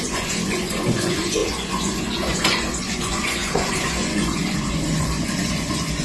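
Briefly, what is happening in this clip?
Water spraying hard from an opened low-level supply valve beside a toilet, a steady rushing hiss, as the supply line is flushed to clear an air lock.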